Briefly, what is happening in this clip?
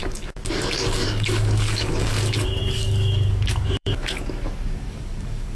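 Close-miked eating sounds: fingers mixing rice into oily chicken curry gravy on a plate and a person chewing mouthfuls, with many short clicks throughout.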